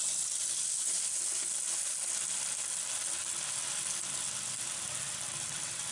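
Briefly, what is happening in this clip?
Moong dal bajji batter deep-frying in hot oil in a kadai.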